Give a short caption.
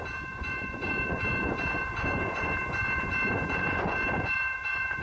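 Railway level-crossing warning bell ringing steadily, with a low rumble underneath.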